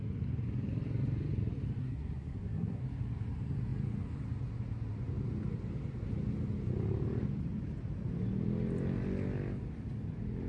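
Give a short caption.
Close road traffic: motorcycle and car engines running steadily.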